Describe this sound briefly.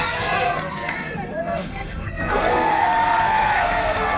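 A single sharp crack from the play at the plate.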